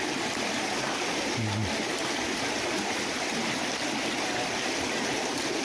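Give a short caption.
Steady rushing of a shallow stream running over rocks.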